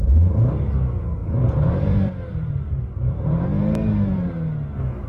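Car engine revved twice while parked, the pitch climbing and falling back each time.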